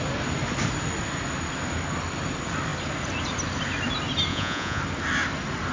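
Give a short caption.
Low rumble of a Citadis tram rolling away on grass-covered track, fading as it goes. Birds call over it.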